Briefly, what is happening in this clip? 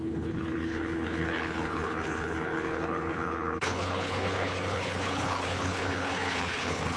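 Diesel engine of a tracked harvesting machine running steadily.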